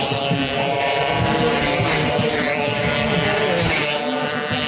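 Several 120cc underbone race motorcycles revving hard at high pitch, their engines overlapping and rising and falling in pitch as they race along the street circuit.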